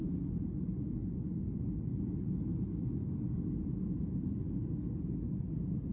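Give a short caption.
Steady, loud engine rumble of a Boeing 737 jet airliner as heard inside the passenger cabin, with the engines at high thrust during the climb just after take-off.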